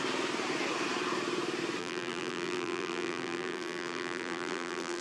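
An engine runs steadily with a low, even hum.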